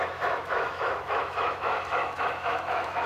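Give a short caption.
G-scale LGB Sumpter Valley model steam locomotive running past.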